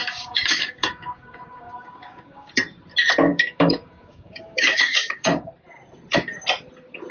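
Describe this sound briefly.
Irregular metal clinks and knocks, about a dozen, from the bare crankshaft and steel connecting rod of a Yamaha RD350 two-stroke engine being worked by hand. Some strikes ring briefly.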